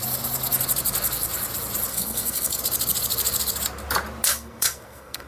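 Small brush scrubbing a thin metal BGA reballing stencil in rapid, even strokes, then stopping; two sharp clicks follow about four seconds in.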